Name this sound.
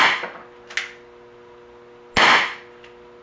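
air pistol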